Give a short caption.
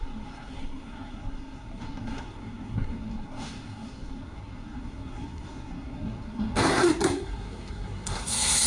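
Café room tone with a low steady hum.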